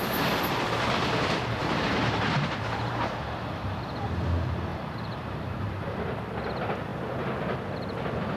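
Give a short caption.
Amtrak passenger train passing at speed.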